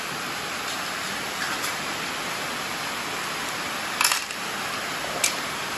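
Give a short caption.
A metal spoon clinks sharply against dishes a few times.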